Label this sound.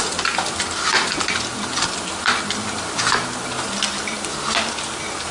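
playing cards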